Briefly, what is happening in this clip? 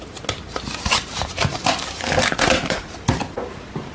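Packaging being opened by hand: irregular tearing, crinkling and rustling of wrapping, with scattered sharp clicks and taps.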